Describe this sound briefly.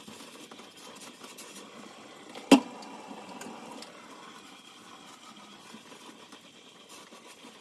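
Handheld garment steamer running steadily while steaming a hanging shirt.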